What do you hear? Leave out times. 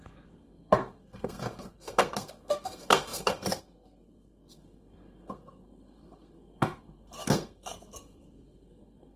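Plastic bubble wrap rustling.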